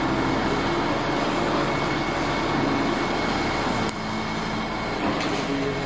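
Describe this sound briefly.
Gas welding torch hissing steadily as it welds a thin steel fuel tank, over the steady drone of a running engine.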